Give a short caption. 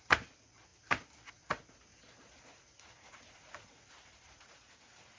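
Heart-shaped naphthalene mothballs crushed under a gloved hand.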